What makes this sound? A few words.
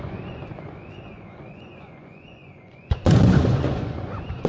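fireworks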